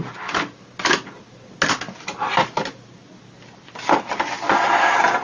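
Packaging being handled on a table: a few sharp taps and rustles as a cardboard box and cables are moved, then clear plastic wrapping crinkling for about a second and a half near the end.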